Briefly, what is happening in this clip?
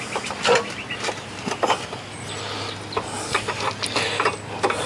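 Irregular metallic clicks and clacks of new front brake pads being seated by hand into the caliper bracket on a 2005 Cadillac DeVille.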